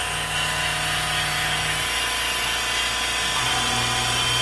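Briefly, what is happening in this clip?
Precision Matthews PM-25MV milling machine's spindle running with an end mill cutting aluminium under CNC feed, a steady machine hum over the hiss of the cutting and the air blast.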